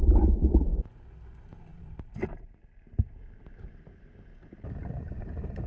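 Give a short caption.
Underwater sound picked up by a camera in its waterproof housing.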